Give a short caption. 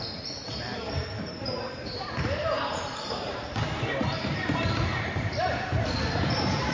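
Basketball being dribbled on a hardwood gym floor during game play, amid the voices of players and spectators in a large gym.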